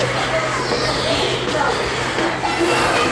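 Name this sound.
footsteps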